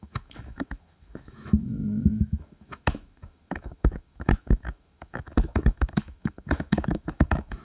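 Typing on a computer keyboard: a run of irregular keystrokes, a few scattered at first, then quick and dense through the second half.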